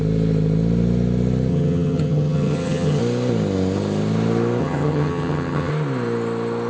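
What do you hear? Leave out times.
2008 Mitsubishi Lancer Evolution X's turbocharged four-cylinder running through a Buschur Racing 3-inch stainless catback exhaust with the quiet muffler option, accelerating hard away.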